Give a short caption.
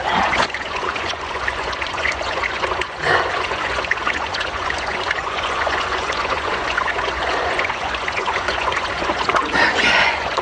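Small stream running and trickling steadily, with a few brief louder splashy moments.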